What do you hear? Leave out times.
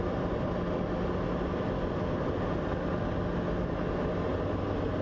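Diamond DA40's four-cylinder piston engine and propeller droning steadily, heard inside the cabin on final approach.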